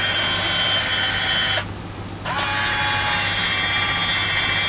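YSL Rouge Sur Mesure lip colour creator running as it mixes and dispenses a custom lipstick shade: a steady mechanical whir with many high tones. It pauses briefly about two seconds in, then runs again and stops near the end.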